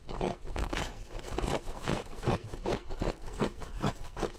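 Close-up crunching of frozen shaved ice being bitten and chewed, a quick run of crisp crunches at about four a second.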